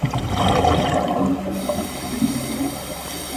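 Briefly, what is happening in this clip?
Scuba diver's regulator underwater, heard through the camera's underwater housing.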